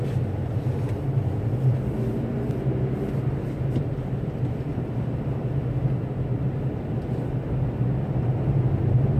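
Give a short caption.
A car's engine and tyre noise heard from inside the cabin while driving on snow-covered streets: a steady low hum.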